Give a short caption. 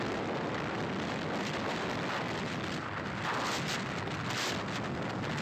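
Loud, steady wind buffeting on the microphone of a camera on a moving road vehicle, with the vehicle's running and road noise underneath.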